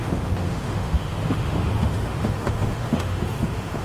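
Hoofbeats of a horse trotting on a sand arena, soft and muffled, over a steady low rumble.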